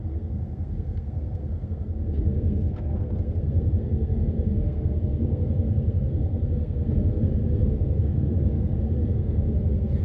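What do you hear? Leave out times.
Diesel locomotive running along the track.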